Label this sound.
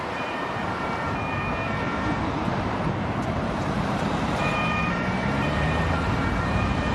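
police siren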